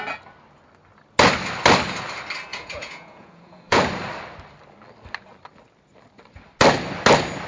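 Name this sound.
shotgun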